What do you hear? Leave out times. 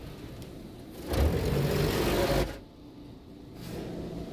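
PDQ ProTouch soft-touch car wash heard from inside the car's cabin: spinning foam brushes and water spray washing over the body and windows in a steady rushing with a low rumble.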